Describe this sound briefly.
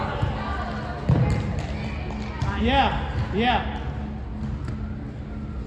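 Indistinct voices in a large hall.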